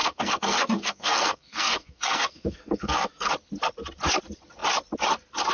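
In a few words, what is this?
plastering trowel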